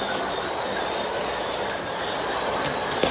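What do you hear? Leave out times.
Toy Christmas train running around its oval track under the tree: a steady whir of its small motor and gears, with scattered clicks of the wheels on the track.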